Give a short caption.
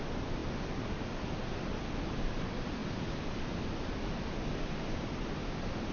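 Gulf of Mexico surf washing onto the beach, a steady rush of noise mixed with wind.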